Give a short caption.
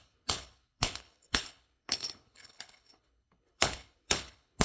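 A hammer repeatedly striking the already shattered LG Nexus phone.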